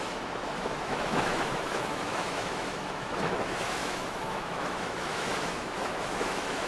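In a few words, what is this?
wind and waves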